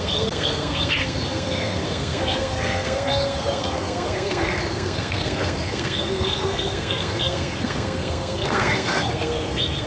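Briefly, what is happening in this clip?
Small birds chirping in quick trains of short, high, falling notes over outdoor ambience with a faint steady high hum.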